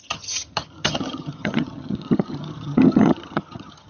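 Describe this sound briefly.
Two Beyblade Burst spinning tops whirring on a plastic stadium floor, knocking into each other with many sharp clacks.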